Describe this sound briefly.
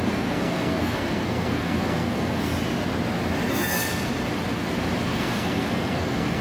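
Factory machinery running around a robot cell.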